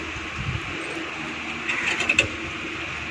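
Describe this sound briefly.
Metal clicks and clanks of a hinged wire grilling basket being handled on a charcoal grill, with a few dull knocks.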